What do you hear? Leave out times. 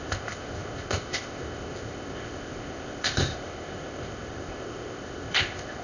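Small sharp clicks and taps, about seven at irregular intervals, from a thin pointed repair tool working against the opened internals of a Samsung Galaxy A20e phone, over a faint steady hum.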